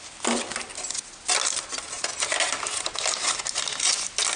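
Close handling noise: a sharp knock about half a second in, then a stretch of rustling and crinkling as a cloth pouch is handled close to the microphone.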